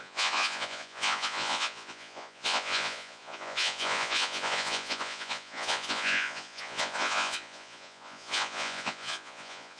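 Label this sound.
hand saw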